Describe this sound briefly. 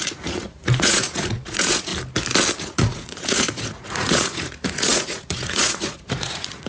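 Thick slime pressed and squeezed by hand, crackling and popping as trapped air bursts out.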